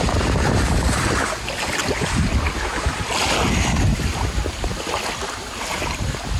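Wind buffeting the microphone in gusts, a low rumble with a steady hiss over it, which swells into a brief louder hiss about halfway through.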